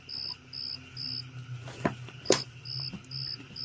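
Crickets chirping in a steady rhythm, about two or three chirps a second, with two short sharp clicks about half a second apart around two seconds in.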